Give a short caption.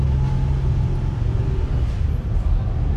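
A steady low rumble with a droning hum that shifts in pitch now and then.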